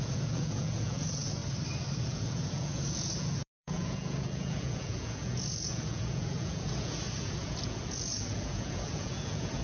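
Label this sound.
outdoor ambience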